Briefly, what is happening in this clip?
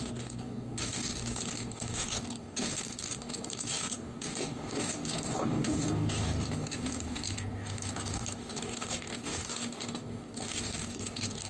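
Plastic-wrapped bar soaps crinkling and rustling as they are handled and packed into a plastic organizer tray, with frequent small clicks and knocks of the bars against each other and the tray.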